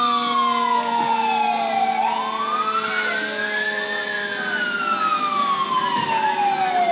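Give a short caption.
Fire engine siren wailing.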